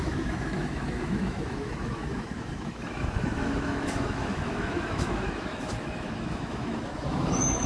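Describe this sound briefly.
Keio non-step city bus driving past close by and pulling away.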